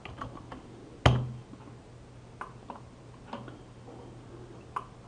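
Computer keyboard keystrokes and mouse clicks: about a dozen scattered, separate taps, one louder than the rest a little over a second in.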